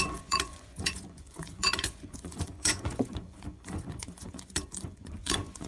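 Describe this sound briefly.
Fingers kneading sticky glue-and-laundry-detergent slime in a plastic bowl.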